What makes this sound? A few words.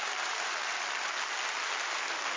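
applause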